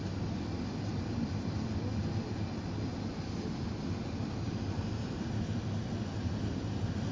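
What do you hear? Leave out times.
Steady low rumble of Airbus A380 cabin noise, engines and rushing airflow heard from a passenger seat, on the descent toward landing.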